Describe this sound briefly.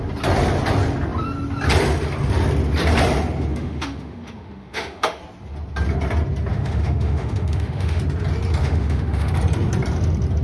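Heil rear-loading garbage truck's diesel engine running under load while its cart tipper lifts a wheeled steel dumpster.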